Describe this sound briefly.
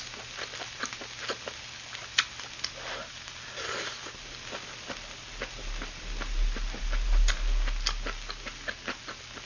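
Close-miked chewing of chicken gizzards, with many scattered crisp clicks and crunches, over a faint steady hiss.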